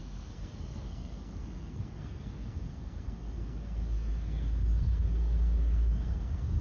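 Outdoor ambience: low wind rumble on the microphone that grows stronger in the second half, with a few faint bird chirps.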